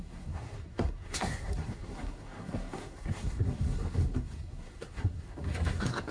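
Irregular thumps and scuffling of a person and a Labrador puppy running around a room, with a few sharper knocks.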